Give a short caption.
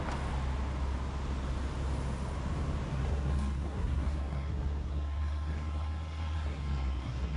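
Road traffic.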